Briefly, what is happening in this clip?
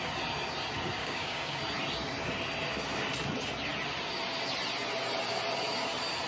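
Shark vacuum cleaner running steadily, its wand and crevice tool sucking along the carpet edge, with a high whine over the steady rush of air.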